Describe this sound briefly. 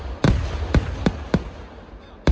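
Fireworks going off in a display.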